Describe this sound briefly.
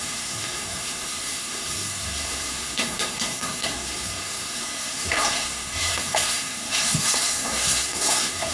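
Chopped onion and celery sizzling gently in melted butter in an enamelled Dutch oven.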